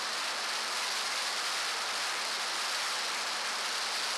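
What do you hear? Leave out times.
Loud, steady wind rush over a helmet-mounted camera on a Kawasaki ZX-6R sport bike at freeway speed.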